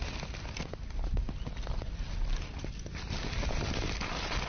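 Freshly caught fish flapping inside a woven plastic sack: irregular soft taps and slaps with rustling of the sack.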